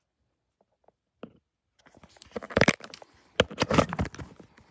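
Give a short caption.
Handling noise of a camera being turned around and settled over a craft desk.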